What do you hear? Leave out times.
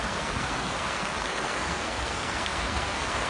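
Shallow creek running over rocks: a steady rush and babble of water.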